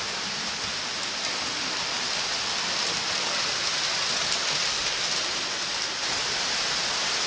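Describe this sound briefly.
O gauge three-rail toy trains running on the layout.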